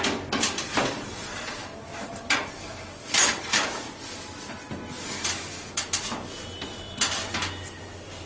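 Metal baking tray scraping and knocking against the wire racks of an oven as it is slid in and set in place: a string of sharp scrapes and clanks, the loudest near the end.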